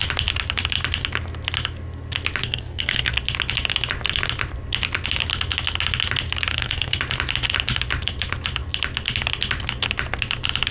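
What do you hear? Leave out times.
Mechanical keyboard with stock Gateron Cream Soda linear switches, TX stabilizers, a top-mounted POM plate and GMK Devoted keycaps, with paper-towel and force-break mods, being typed on fast: keystrokes clack in rapid streams.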